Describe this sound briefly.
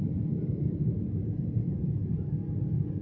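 Cabin noise of a Boeing 777-300 climbing after take-off, heard beside the wing engine. The turbofan and airflow make a steady low rumble with a few steady hum tones over it.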